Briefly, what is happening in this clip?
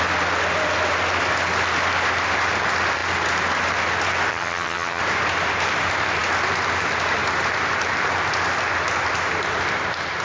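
A crowd applauding.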